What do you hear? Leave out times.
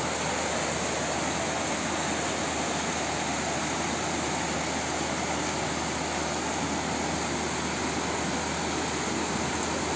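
Muddy floodwater rushing through a street: a continuous, even rushing noise that holds steady throughout.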